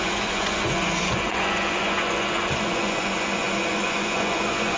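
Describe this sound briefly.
Riveting machine running with a loud, steady motor hum.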